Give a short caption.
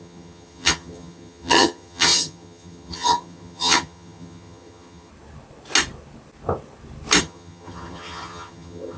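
Light clicks and taps of a spatula against a pan as butter is spread in it, about a dozen at irregular intervals.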